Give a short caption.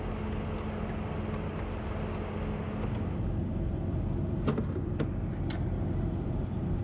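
Semi truck's diesel engine idling with a steady low hum.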